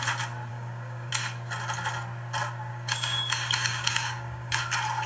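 Computer keyboard typing in several short bursts of rapid key clicks, over a steady low electrical hum.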